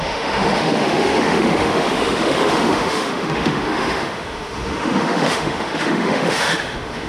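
Shallow surf washing and foaming over a rocky seabed, with wind noise on the microphone.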